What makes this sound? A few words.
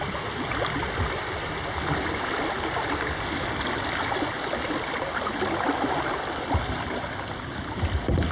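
kayak paddle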